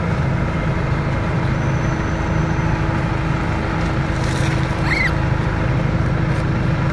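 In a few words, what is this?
vehicle engine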